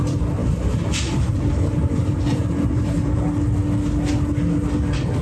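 A steady low mechanical rumble with a constant hum.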